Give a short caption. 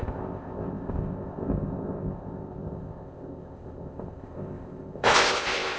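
Thunder.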